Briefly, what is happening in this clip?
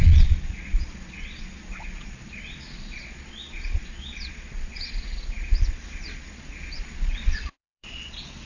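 Tropical forest ambience.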